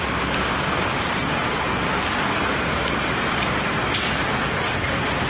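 Steady city street ambience: an even, continuous hiss with one faint click about four seconds in.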